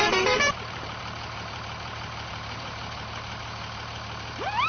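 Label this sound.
truck horn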